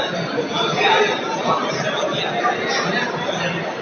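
Chatter of several people talking at once, overlapping voices with no single clear speaker standing out.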